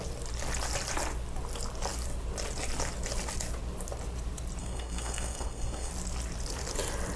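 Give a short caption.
Wooden chopsticks tossing noodles through thick, spicy red sauce in a glass bowl. The mixing makes a steady wet, sticky squelching that swells and fades, with a few sharp clicks of the chopsticks against the glass.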